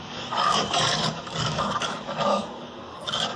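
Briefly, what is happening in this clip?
Wire hand whisk and fingers scraping against a clay pot and splashing in churned buttermilk, in short irregular bursts, as the butter is gathered out.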